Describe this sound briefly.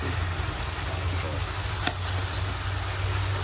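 Pakbet vegetables (squash, eggplant, string beans) and pork sizzling as they are stir-fried in a metal wok. A metal spoon scrapes and clinks against the wok in irregular strokes.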